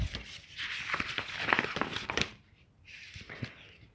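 Paper rustling and crinkling with small clicks as the pages of a booklet are turned and handled by hand. There is a short pause past the middle, then fainter rustling.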